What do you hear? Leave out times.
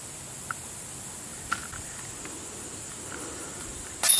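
Steady high insect chirring, like crickets, with scattered small clicks and rustles.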